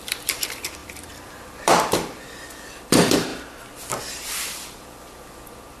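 Handling noises of Nikon DSLR bodies: a few light clicks, then two sharp knocks about a second apart as the cameras are set down on a hard tiled tabletop, and a softer knock after.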